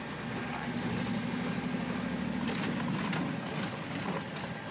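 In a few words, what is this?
truck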